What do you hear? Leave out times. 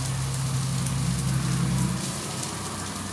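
Fried rice with chicken and vegetables sizzling on a propane flat-top griddle as it is stirred with metal spatulas.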